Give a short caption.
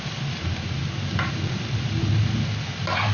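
A spoon stirring chopped green peppers in a nonstick frying pan.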